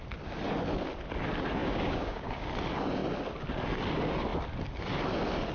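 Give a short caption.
Wind rushing over the microphone of a skier carving fast turns on groomed snow.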